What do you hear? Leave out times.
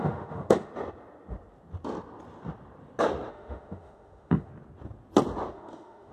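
Tennis rally: a ball struck back and forth with rackets, with bounces between the hits, each impact ringing in a large indoor hall.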